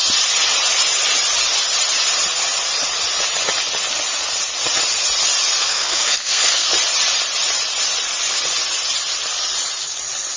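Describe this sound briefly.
Malgi fish dropped into hot oil in an iron kadhai.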